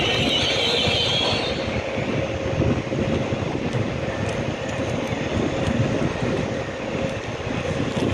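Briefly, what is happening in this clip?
Končar HŽ series 6112 electric multiple unit braking into a station.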